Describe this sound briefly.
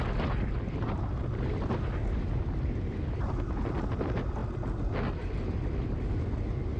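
Wind buffeting the microphone of a camera on a moving bicycle, a steady low rumble.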